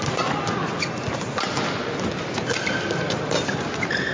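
Badminton rally: a racket hits the shuttlecock about once a second, five sharp strikes in all, with brief squeaks of court shoes on the court mat between them.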